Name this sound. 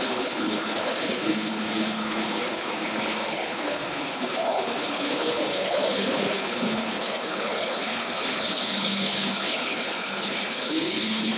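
gas torch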